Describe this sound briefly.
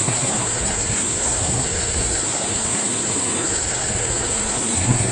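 Steady chorus of insects, a constant high-pitched buzz over an even outdoor hiss.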